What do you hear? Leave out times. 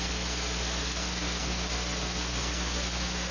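Steady hiss with a low electrical hum underneath, the noise floor of the recording feed; no singing or organ stands out.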